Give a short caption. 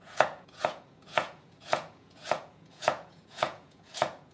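Kitchen knife cutting vegetables on a cutting board, each stroke a sharp knock.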